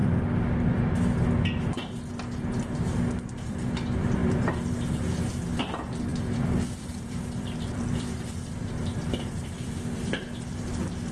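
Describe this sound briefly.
Oil heating in a wok over a gas burner, with a steady hum underneath.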